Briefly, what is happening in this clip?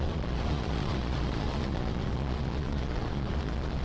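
Steady rushing road noise from a car driving on a wet road.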